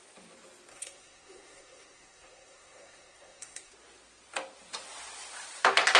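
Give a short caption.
Small metal parts and a hex key clicking and clinking as the handle is taken off the mini lathe's compound slide feed screw.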